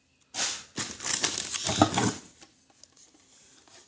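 Packaging rustling and crinkling as items are handled and lifted out of a cardboard box. It starts about half a second in, runs for about two seconds with a few sharper crackles, then dies down to faint handling noises.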